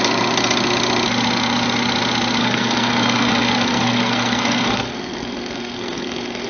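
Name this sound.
film projector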